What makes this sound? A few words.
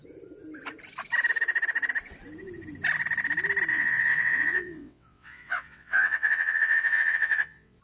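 laughingthrush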